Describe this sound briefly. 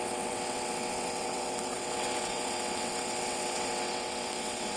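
AC TIG welding arc from an Everlast 200DV running on cast aluminum as a weld bead is laid, a steady, unbroken tone that holds throughout.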